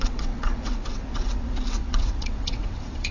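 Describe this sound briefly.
A small brush scrubbing a tiny watch movement part against the bottom of a small clear jar to clean it.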